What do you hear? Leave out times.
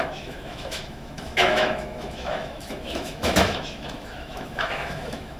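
Table football in play: irregular sharp knocks and clacks of the ball being struck by the plastic men on steel rods and banging off the table walls, with a few very loud shots, one of them scoring a goal.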